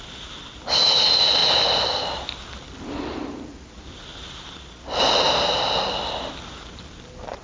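A woman's paced exercise breathing: two long, audible breaths about four seconds apart, each strongest at the start and fading away, with a softer breath between them and a couple of faint clicks near the end.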